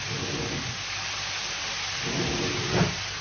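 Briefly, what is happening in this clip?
Grated potato and carrot sizzling in a frying pan, a steady hiss with a couple of dull knocks along the way.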